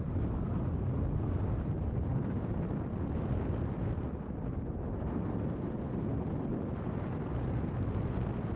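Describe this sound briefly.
Wind rushing over the microphone during paraglider flight.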